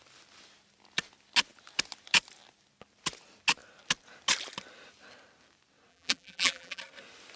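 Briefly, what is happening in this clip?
Steel ice chisel (ice spud) chopping at ice, sharp strikes in irregular clusters with short pauses: breaking open an ice-fishing hole that has frozen over solidly.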